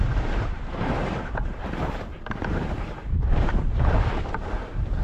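Wind rushing over the microphone during a downhill ski run, with the hiss of skis sliding and turning on snow, rising and falling in swells.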